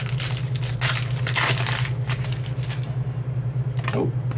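Foil wrapper of a Panini Contenders football card pack crinkling as it is handled and torn open, in several crackly bursts over the first two seconds.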